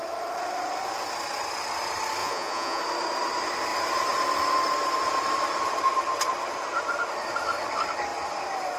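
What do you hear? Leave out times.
Go-kart engine heard from onboard. Its pitch falls as the kart slows for a tight corner and rises again as it accelerates away, with a few sharp clicks.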